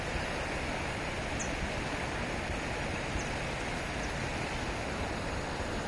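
Steady rushing of a river running high.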